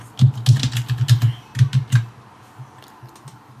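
Typing on a computer keyboard: a quick run of keystrokes over about two seconds, then a few fainter taps as it trails off.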